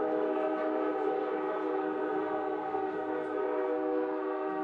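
Train horn sounding one long blast, a steady chord of several tones, that cuts off near the end.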